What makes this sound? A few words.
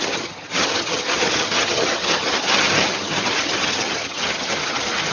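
plastic bag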